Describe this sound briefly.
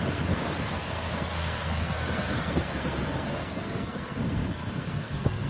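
New Holland T7030 tractor's 156 hp diesel engine running at low speed as the tractor drives slowly across the yard.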